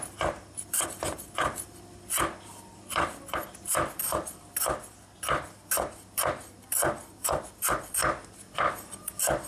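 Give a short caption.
Cleaver slicing lemongrass thinly on a plastic cutting board.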